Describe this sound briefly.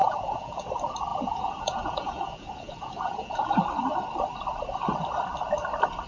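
Muffled gurgling and sloshing of seawater at the camera's microphone, with faint scattered clicks.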